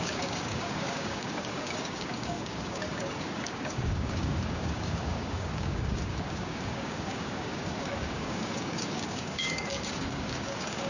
a stall with shoddy souvenirs set up on a beach. wooden and shell wind bells winging in the strong wind.